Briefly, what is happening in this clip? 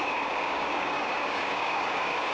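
A diesel locomotive runs past with a steady engine drone.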